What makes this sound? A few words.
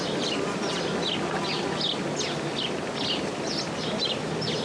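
insect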